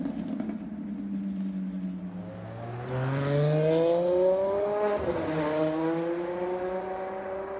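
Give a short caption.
Lamborghini Aventador V12 running at low revs.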